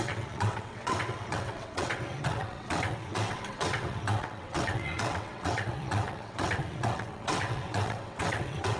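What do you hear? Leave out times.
MECO MEC 55 Basic CNC slotting machine cutting a keyway in a bore.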